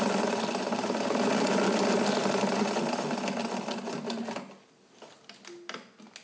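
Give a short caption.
Early-1950s Necchi BU Nova sewing machine running fast, stitching a tight zigzag through medium-heavy fabric.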